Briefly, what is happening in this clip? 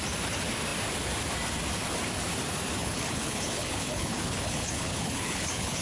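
Steady outdoor ambience of hiss and low rumble, with faint short high bird chirps scattered through it.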